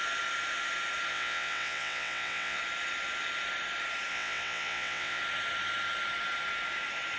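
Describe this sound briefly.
Wagner HT400 heat gun switching on and running steadily, a rushing fan hiss with a steady high whine. It is blowing over freshly poured clear epoxy resin to smooth it and pop the bubbles.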